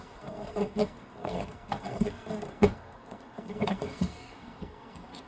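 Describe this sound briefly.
Irregular clicks, knocks and creaks as a long-handled hand tool is squeezed and worked against the plastic wall of a Packout case.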